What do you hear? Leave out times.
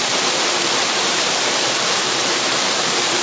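A small waterfall pouring into a rock pool: a steady, unbroken rushing hiss of falling water.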